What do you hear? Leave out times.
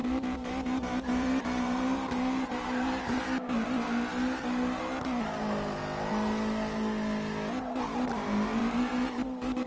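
Race car engine sound: a high revving engine note that holds mostly steady, with a few dips and rises in pitch.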